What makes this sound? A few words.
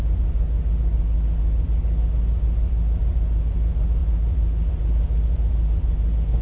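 car engine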